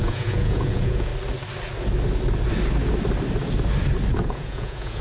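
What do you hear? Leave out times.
Bus engine and road noise running steadily on the move.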